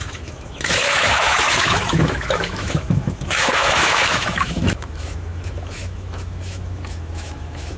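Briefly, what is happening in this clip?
A carrot being peeled over a steel bowl.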